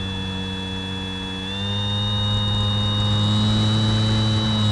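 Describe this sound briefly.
Bixler 2 model plane's brushless electric motor and pusher propeller running in flight, heard from a camera on the plane. A steady buzzing whine with a rush of air, its pitch shifting slightly.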